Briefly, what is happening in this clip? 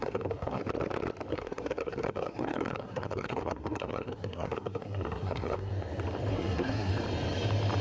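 Wind on the microphone and the constant rattle of a loosely held camera on a moving e-bike, over the low rumble of a passing BNSF intermodal freight train.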